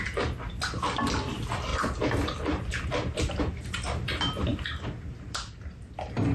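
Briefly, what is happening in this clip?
Mukbang eating sounds from two people eating stir-fried chicken: wet chewing, slurping and smacking in a dense, irregular run of short clicks, with spoons and chopsticks now and then tapping the dishes.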